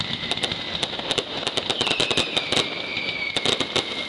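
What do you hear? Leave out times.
Mascletà fireworks.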